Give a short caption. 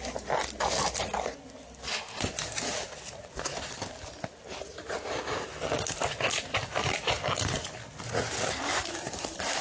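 Shredded paper packing filler rustling and crinkling in a cardboard box as a hand digs through it and works a cardboard tube loose.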